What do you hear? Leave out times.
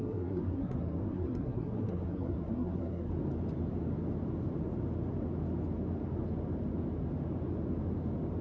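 Steady low jet engine and airflow noise inside the passenger cabin of a Boeing 737-700, its CFM56-7B engines holding an even power setting with no rise or fall.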